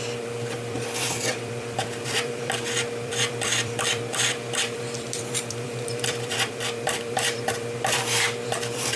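Metal putty knife scraping and spreading wet water putty along a dented door edge: a run of short, faint, irregular scrapes and taps over a faint steady hum.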